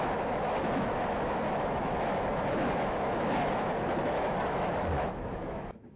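Loud rushing roar of another passenger train's coaches passing at speed on the adjacent track, heard from the side of a moving train. It stops suddenly about five and a half seconds in as the last coach clears.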